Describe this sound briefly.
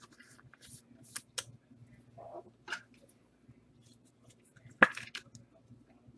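Trading cards and their plastic wrappers and sleeves being handled: faint scattered rustles and clicks.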